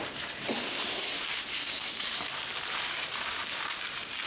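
Hands scrubbing a small dog's wet fur in a bathtub: soft, uneven wet rubbing with small splashy ticks.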